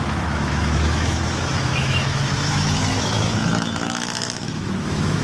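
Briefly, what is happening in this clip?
Motor vehicle engine running in street traffic.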